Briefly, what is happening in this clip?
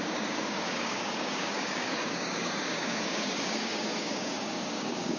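Steady rushing noise of wind buffeting the microphone, with no engine note or distinct events standing out.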